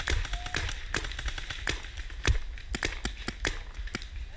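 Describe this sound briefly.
Paintball markers firing.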